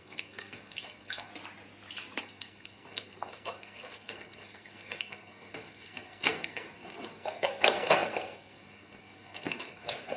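Hands rubbing a raw duck with a wet paste of salt, lemon and flour: wet squelching and slapping, at first sparse and soft, then louder and busier over the second half.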